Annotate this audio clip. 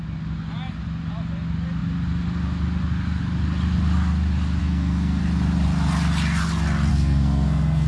Sound effects > Vehicles
A Corsair passing by. Recorded at the Military Aviation Museum at Virginia Beach in Summer 2021.